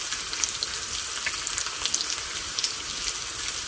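Strips of bacon frying in a Lodge cast iron wok: a steady sizzle with many small, scattered pops and crackles.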